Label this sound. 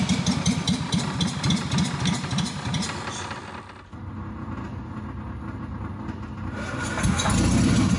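car engine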